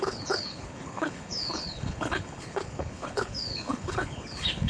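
Repeated short animal calls: high chirps that each slide down in pitch, about one or two a second, mixed with short, lower clucking notes.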